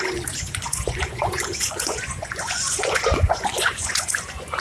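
Feet wading through shallow floodwater, with irregular splashing and sloshing.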